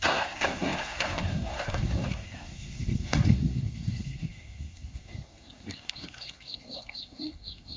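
Water splashing and sloshing with rice stalks rustling as a person wades and gropes with her hands in a flooded rice paddy, with a sharp click about halfway through. It then quietens, and a fast, even run of short high chirps, about five a second, takes over for the last few seconds.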